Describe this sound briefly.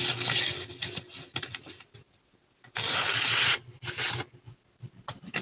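A freshly sharpened balisong (butterfly knife) blade slicing through a sheet of paper in several separate strokes, each a short papery rasp.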